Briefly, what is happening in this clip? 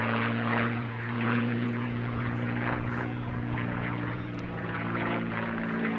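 Liquid-cooled V-12 engine and propeller of a World War II fighter making a display pass.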